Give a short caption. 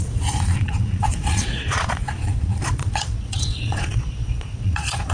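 Spork scraping and clicking against the inside of a small cookpot, prying at a baked muffin stuck to the bottom. The sounds are faint, a scatter of short scrapes and sharp clicks.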